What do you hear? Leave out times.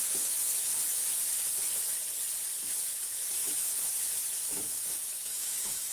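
Ground green-pea filling sizzling in a nonstick frying pan while it is stirred and scraped with a wooden spatula, a steady high hiss with small scrapes.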